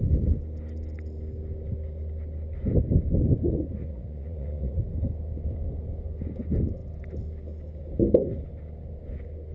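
Irregular gusts of wind and handling bumps on a handheld camera's microphone, over a steady low drone. The sharpest bump comes about eight seconds in.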